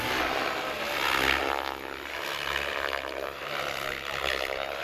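Radio-controlled model airplane's motor and propeller running overhead, its pitch rising and falling as the throttle changes.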